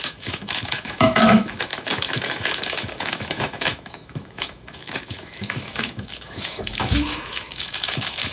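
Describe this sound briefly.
Plastic packaging of a LEGO DOTS bracelet crinkling and tearing as it is handled and opened by hand, in many quick, irregular rustles.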